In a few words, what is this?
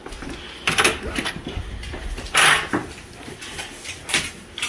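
footsteps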